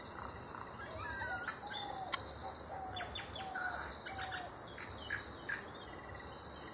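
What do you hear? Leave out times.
Outdoor ambience of a steady, high-pitched insect trill, likely crickets, that holds through the whole stretch, with scattered short bird chirps and calls over it, some coming in quick little series.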